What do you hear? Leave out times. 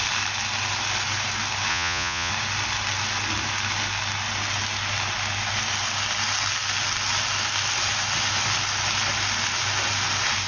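Freshly added red amaranth leaves sizzling in hot oil in a non-stick frying pan as they are stirred with a wooden spatula.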